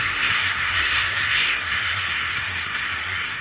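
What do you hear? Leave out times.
Skis hissing and scraping over packed, groomed snow on a downhill run, with wind rushing over the microphone.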